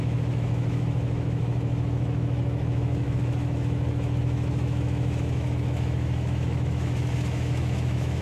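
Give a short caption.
Steady low drone of a truck's engine, heard from inside the cab while driving, over the hiss of rain and tyres on the wet road.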